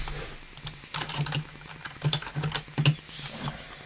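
Typing on a computer keyboard: faint, irregular runs of keystrokes with short pauses between them.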